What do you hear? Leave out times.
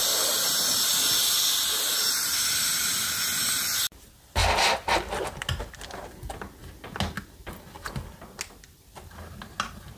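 EUKI F31 turbo-fan air duster running on low speed.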